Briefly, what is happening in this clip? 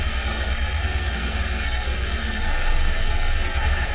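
Jarcrac Dual small tracked forwarder's engine running steadily while its Nisula/FTG P30 crane loader works the hydraulics, lifting a pulpwood log onto the load.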